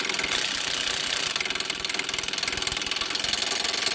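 Impact wrench hammering in rapid, even blows as it runs the nut down the new outer tie rod end's stud on the steering knuckle.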